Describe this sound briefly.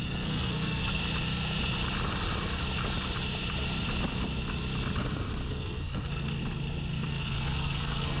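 Motorcycle engine running at a steady cruise under a constant rushing noise; the engine note shifts slightly a few times.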